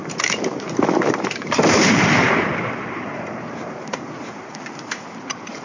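A single flintlock rifle shot about one and a half seconds in, with a long fading echo, preceded by a few sharp clicks and knocks.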